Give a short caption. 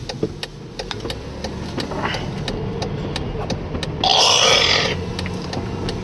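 Car interior while driving on wet roads.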